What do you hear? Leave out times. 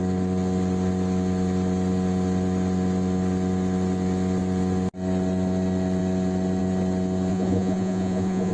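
Outboard motor of a small boat running steadily at a fixed pitch.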